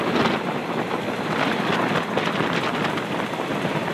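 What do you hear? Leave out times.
Wind buffets the microphone held out of a moving passenger train, over the train's steady running noise.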